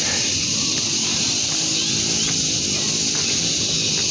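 A steady, high-pitched insect chorus from the surrounding vegetation, unchanging throughout, with a few faint clicks under it.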